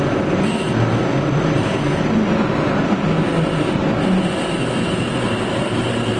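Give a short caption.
Manurhin KMX 432 Swiss-type CNC lathe running: a steady mechanical whine and hum with cutting and coolant noise.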